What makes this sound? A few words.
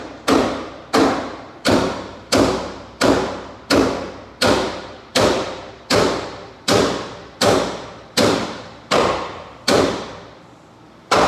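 hammer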